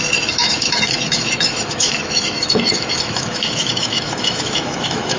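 A utensil stirring a thin paste of cornflour, chaat masala and water in a glass baking dish: continuous wet scraping with small irregular clicks against the glass.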